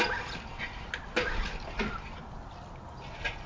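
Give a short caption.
Small outboard motor being pull-started by hand.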